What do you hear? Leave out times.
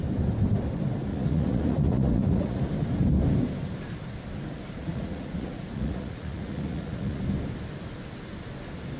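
Thunder from a nearby lightning strike.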